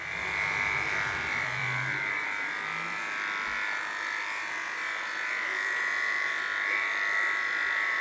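A few clicks, then a small electric motor starts and runs steadily with an even, high-pitched whine.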